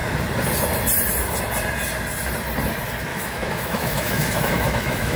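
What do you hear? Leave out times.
Container wagons of a freight train rolling past close by: a steady, loud rumble and clatter of steel wheels on the rails, with a few brief sharp metallic noises along the way.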